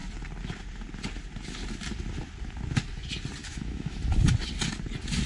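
Footsteps crunching on packed snow at a steady walking pace, about two steps a second, over a low rumble that swells briefly about four and a half seconds in.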